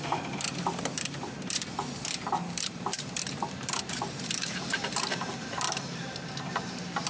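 Irregular metallic clicks and clinks of hands and tools working metal parts loose on a diesel engine's intake.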